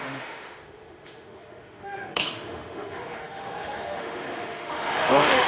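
Ballpark crowd noise that dies down, then one sharp metallic crack of a metal college baseball bat hitting the ball about two and a half seconds in. The crowd noise swells after it.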